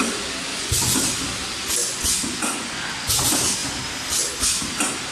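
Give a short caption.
Wet wipes making and packaging machine running.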